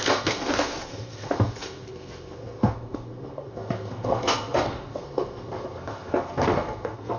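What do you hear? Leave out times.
Hands handling and opening cardboard trading-card boxes and packs.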